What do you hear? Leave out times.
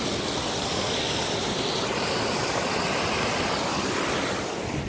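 Waterfall rushing, really loud.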